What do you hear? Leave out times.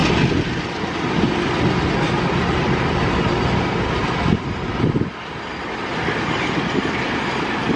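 Double-stack container freight train rolling past.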